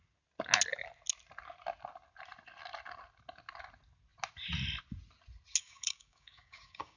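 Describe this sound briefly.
Plastic blister packaging of a boxed toy figure crinkling and crackling as it is handled and cut open with scissors.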